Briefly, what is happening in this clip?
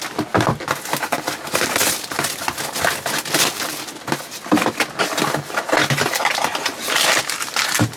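Crinkling and tearing of plastic and foil wrapping as a box of trading cards and its packs are opened by hand: a run of irregular sharp crackles and rustles.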